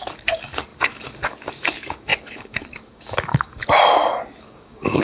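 Close-miked chewing of a mouthful of rice: many small wet clicks and smacks from the mouth, with a louder noisy burst about three and a half seconds in.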